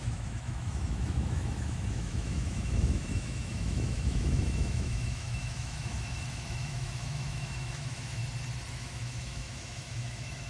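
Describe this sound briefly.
A 1972 Dodge Dart's engine idling with a steady low rumble.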